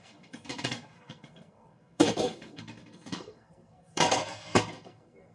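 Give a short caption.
Cookware clattering as a wok is set down and shifted on the stovetop: a few clanks and scrapes.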